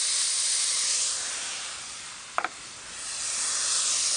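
Chopped onion, garlic and salami sizzling in hot oil in a pan over charcoal: a steady hiss that sinks in the middle, broken by one short sharp knock, and rises again near the end as rice is tipped into the pan.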